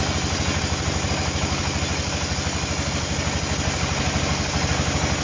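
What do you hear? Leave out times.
Band sawmill running: a steady machine drone as the blade cuts through a log, the sound shifting abruptly several times.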